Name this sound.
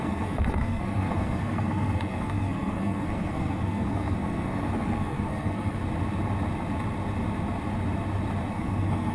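glider wind noise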